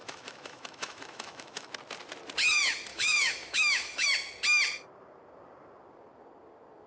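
A quick run of sharp clicks for about three seconds, then a macaw squawking five times in quick succession, each harsh call rising and falling in pitch.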